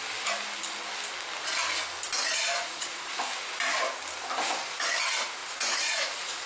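Metal spatula stirring and tossing leafy greens in a wok, scraping the pan in irregular strokes over a steady sizzle of frying.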